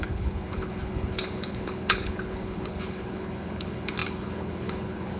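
Torque wrench ratcheting in light clicks on clutch pressure-plate bolts as they are tightened to 17 lb-ft, with a sharper click about one and a half seconds in. A steady low hum runs underneath.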